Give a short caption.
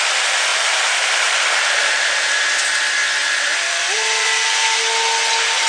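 Steady machinery noise with a hiss.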